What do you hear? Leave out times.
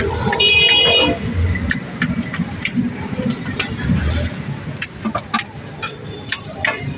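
Shami kababs frying on a flat iron griddle with a low sizzle, while a metal spatula and knife click and scrape against the griddle many times.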